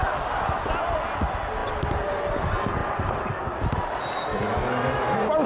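A basketball being dribbled on a hardwood court, with sharp bounces at uneven intervals over steady arena crowd noise.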